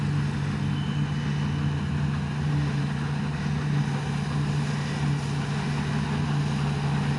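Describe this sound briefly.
New Holland CX8080 combine harvester running steadily under load while cutting barley, with a tractor running alongside: a continuous engine drone with a constant low hum.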